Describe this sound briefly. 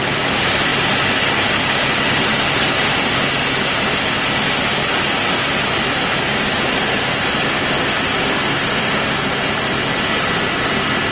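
Helicopter in flight, heard from inside the cabin: a loud, steady rush of rotor and engine noise with a faint steady whine running through it.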